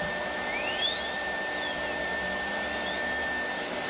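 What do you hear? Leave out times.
CNC router with an automatic tool changer running, its spindle giving a steady high whine over machine noise.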